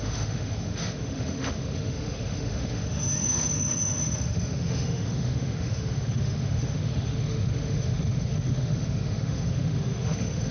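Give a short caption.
Steady low rumble.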